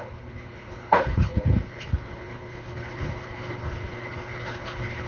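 Two sharp knocks about a second apart, then a few soft bumps, over a steady low hum.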